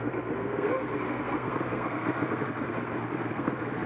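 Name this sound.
snowmobile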